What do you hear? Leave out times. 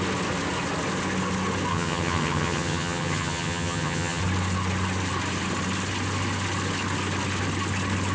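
Kubota rice combine harvester running steadily as it cuts and threshes rice: a constant low engine drone under an even mechanical hiss.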